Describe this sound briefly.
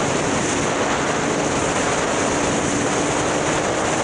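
Motorcycle engine running under heavy wind noise on the microphone, its note drifting slowly up and down with the throttle.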